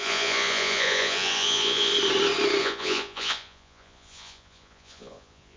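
Cordless drill boring into red cedar with a large Forstner bit. The motor runs under load for about three and a half seconds with a wavering whine, then cuts off. A few faint knocks follow.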